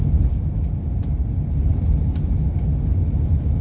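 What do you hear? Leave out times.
Steady low rumble of an airliner's cabin noise from its engines and its wheels rolling on the ground, with a few faint ticks.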